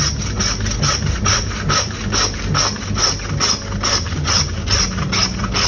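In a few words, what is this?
bone saw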